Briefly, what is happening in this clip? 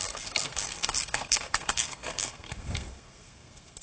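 Ratchet of a 3/8-inch deep socket wrench clicking rapidly as nuts are backed off a washer motor's mounting carriage.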